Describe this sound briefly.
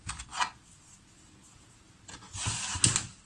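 Hands sealing wheat dough around potato stuffing and pressing it on a floured wooden board: soft, scattered rubbing and rustling with a few light taps.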